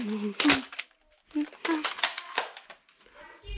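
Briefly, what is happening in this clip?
A child's voice murmuring in short, unclear phrases.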